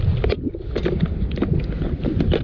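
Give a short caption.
Clear plastic tackle box being handled, its lid and sides clicking and the lures inside rattling.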